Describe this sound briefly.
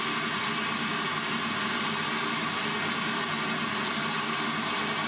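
A 16.5 cm FSD audio Master 165 MG midrange car-audio speaker playing a loud, steady noise test signal for a loudness measurement. The sound cuts in abruptly and holds an even rushing hiss with no rhythm.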